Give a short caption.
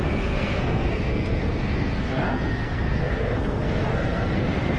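Sport motorcycle accelerating hard at wide-open throttle.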